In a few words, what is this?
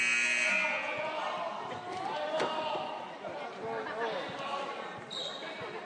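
buzzer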